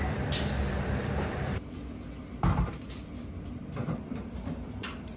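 Commercial kitchen clatter: a steady low hum with a few light clinks of dishes and one sharp knock, like crockery or a tray set down, a little over two seconds in.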